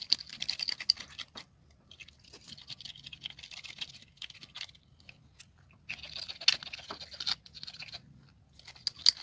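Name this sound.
fish scaling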